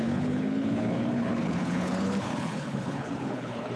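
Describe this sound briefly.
Supercar engines revving and pulling away in a few short clips joined by abrupt cuts, the engine note rising and falling in pitch.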